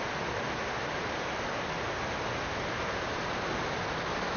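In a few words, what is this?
ambient noise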